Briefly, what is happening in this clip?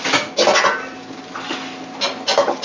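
Beaten egg with green onion poured into a hot, oiled wok.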